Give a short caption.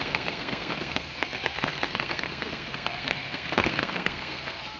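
Aerial fireworks crackling.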